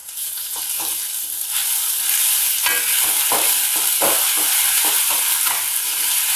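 Chopped onions and ginger-garlic paste sizzling in hot oil in a kadai, with a steady hiss, while a spatula stirs them, scraping the pan in short repeated strokes. The ginger-garlic paste is being sautéed into the softened onions.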